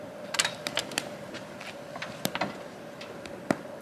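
Scattered light clicks and taps, about a dozen at uneven intervals, from someone handling a cloth screen while standing on an SUV's side step and reaching over the roof. A faint steady hum runs under them.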